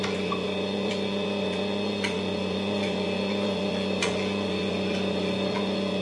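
Electric stand mixer running steadily, a constant motor hum, as it mixes dry flour, salt and sugar. A few light clicks of a spoon against a ceramic bowl come over it as yeast is stirred into milk.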